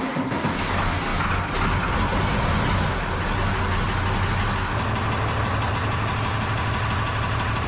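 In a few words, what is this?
tractor engine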